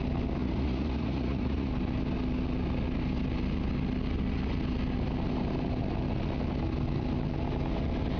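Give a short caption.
Diesel engine of a Volvo compact excavator running at a steady speed while it works its boom and bucket, a constant even drone.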